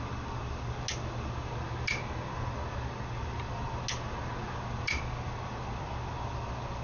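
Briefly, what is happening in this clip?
Arduino-driven relay clicking on and off in a regular pattern.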